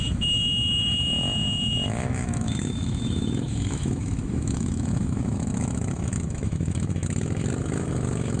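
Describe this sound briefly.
Cruiser motorcycle engines of a group riding in convoy, heard from one of the bikes. The engine note is steady.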